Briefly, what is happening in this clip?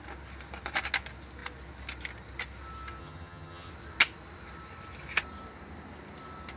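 Scattered plastic clicks and snaps as a washing machine's control board is handled and fitted into its plastic housing.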